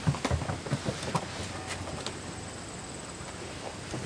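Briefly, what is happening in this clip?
Dalmatian puppies' paws tapping and clicking on wooden deck boards.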